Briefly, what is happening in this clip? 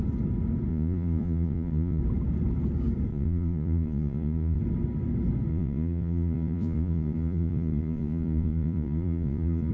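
Cabin noise of a Boeing 737-800 taxiing, its CFM56 jet engines running at idle: a steady low rumble with a faint steady whine above it.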